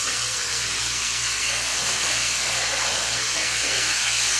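A large cut of beef searing in a hot stainless-steel sauté pan: a steady sizzling hiss as the meat browns to build a crust.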